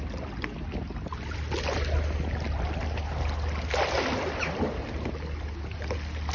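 Harbour water lapping and sloshing against the stone quay and moored boats, in irregular swells, over a steady low rumble.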